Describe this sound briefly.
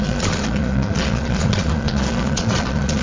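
Crunchy chewing of Caesar salad and crinkling of the plastic salad-kit bag, as small scattered clicks with a few louder crackles. A steady low hum runs underneath.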